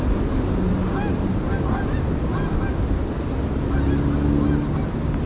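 Geese honking: a string of short calls over a steady low rumble.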